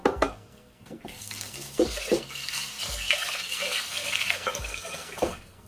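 Kitchen tap running water into a rice cooker's inner pot for the rice, with several clunks of the pot being handled.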